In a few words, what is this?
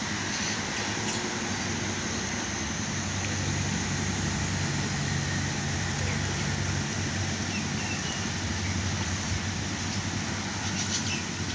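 rooster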